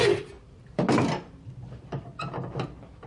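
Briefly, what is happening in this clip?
Traditional wooden frame saw with a thin tensioned blade cutting a small piece of wood held in a vise.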